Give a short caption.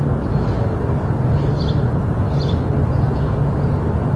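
Outdoor street ambience.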